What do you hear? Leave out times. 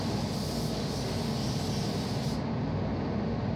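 Steady loud rush of air in an automotive paint spray booth: the booth's ventilation fans run while a spray gun hisses as paint is sprayed onto car body panels.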